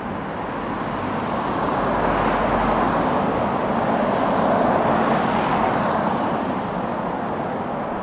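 Passing road traffic: a vehicle's noise swells over a few seconds, peaks in the middle and then fades away.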